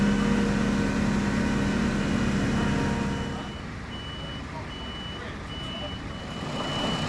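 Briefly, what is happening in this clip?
Heavy lorry hauling a low-loader trailer.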